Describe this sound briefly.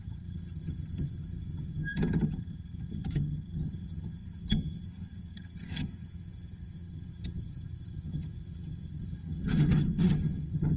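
Ford 7.3-litre Power Stroke turbo-diesel V8 idling with a steady low rumble.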